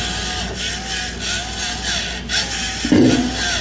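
A small motor whirring steadily, with a faint rise and fall about every two-thirds of a second, and one short louder sound about three seconds in.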